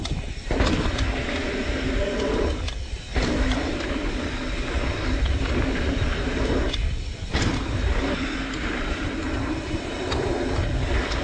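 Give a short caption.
Wind rushing over the camera microphone and knobby tyres rolling fast over dirt trail on a Trek Slash full-suspension mountain bike descent, with scattered knocks and rattles from the bike; the rush dips briefly a few times.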